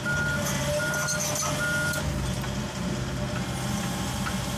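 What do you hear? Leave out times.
John Deere excavator's diesel engine running under hydraulic load while it picks up a tilt bucket.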